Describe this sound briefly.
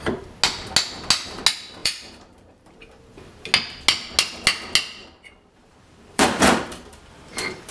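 Hammer blows on the steel of a rear differential while its flanges are being removed, ringing metallically.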